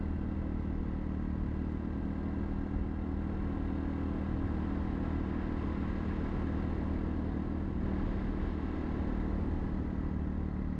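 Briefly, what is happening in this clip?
Royal Alloy GT150 scooter's single-cylinder engine running under way.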